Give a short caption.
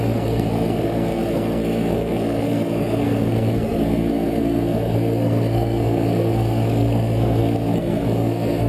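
Engine of a small 120-class youth racing snowmobile running at high, nearly steady revs under racing throttle. The pitch dips briefly a few times as the throttle eases.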